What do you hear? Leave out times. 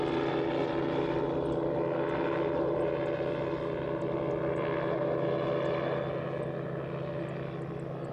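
MQ-1 Predator drone's Rotax 914 four-cylinder piston engine and pusher propeller passing overhead.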